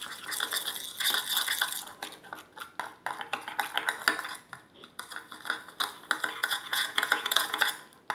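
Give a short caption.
Metal spoon stirring a sugar and olive oil mixture in a small stainless steel bowl.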